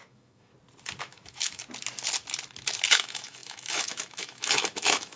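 Foil wrapper of a Fleer Ultra Marvel trading-card pack crinkling as it is torn open by hand, starting about half a second in, with the loudest crackles in the second half.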